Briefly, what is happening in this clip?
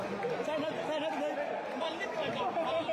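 Spectators chattering, many voices talking over one another in a large indoor hall.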